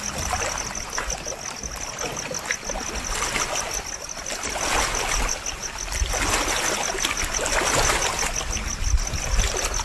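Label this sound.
lake waves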